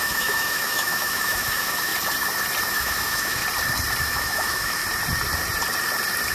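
Steady outdoor ambience: an even hiss with a constant high-pitched tone running through it.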